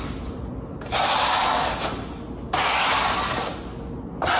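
Stainless steel trowel scraping across wet Marmorino lime plaster in long strokes, the sand grain rasping under the blade as it is pressed down and compacted, forcing the cream to the surface. Three strokes, each about a second long, the third starting near the end.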